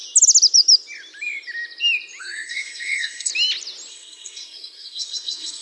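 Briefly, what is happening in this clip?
Songbirds chirping and singing.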